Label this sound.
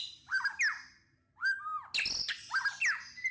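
white-rumped shama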